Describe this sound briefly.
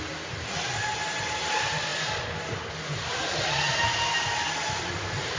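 Several electric radio-controlled drift cars driven at full throttle on an indoor track. Their motor whines rise and level off again and again as the cars accelerate, over a steady hiss.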